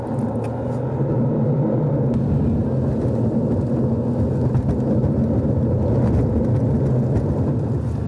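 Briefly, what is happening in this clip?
A car driving at a steady speed: a loud, even low drone of engine and road noise.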